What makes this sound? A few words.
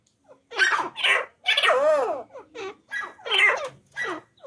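francolin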